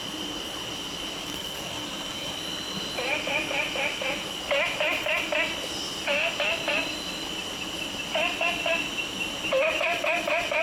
Stream, Frog Sound, On the bridge, late at night
Zoom H2n MS+XY
14 July 2016, 01:21